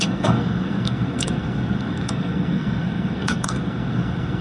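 Computer keyboard and mouse clicking: about eight short, sharp clicks spread unevenly, the loudest pair about three and a half seconds in, over a faint steady hum.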